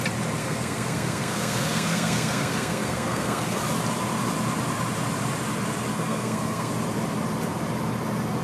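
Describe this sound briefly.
Steady hum of car engines and traffic noise.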